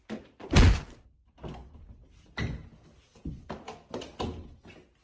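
A loud crash as a person runs into an interior door about a second in, followed by several shorter thumps and knocks.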